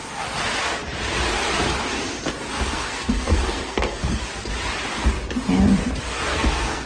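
Shark vac mop pad pushed back and forth over an oiled hardwood floor, a soft rubbing swish that swells and fades with each stroke as it soaks up standing oil spots.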